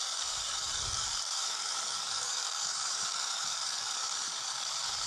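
Lead shot pouring from a cloth bag through a plastic funnel into the hollow head of a Lixie dead blow hammer: a steady, even hiss of the small pellets streaming down.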